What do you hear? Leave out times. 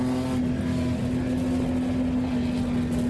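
Race car engine heard from inside the stripped, roll-caged cabin while lapping a track, its pitch climbing slowly under load.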